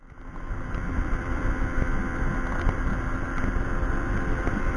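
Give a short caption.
1992 Aprilia Classic 50 Custom moped's 50 cc two-stroke engine running at cruising speed.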